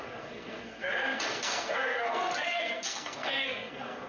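Two sharp knocks of longsword blows in a fencing bout, about one and a half and three seconds in, under voices calling out.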